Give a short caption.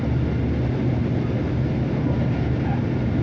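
Diesel-hauled passenger train running along the track, heard from on board as a loud, steady rumble of wheels and running gear.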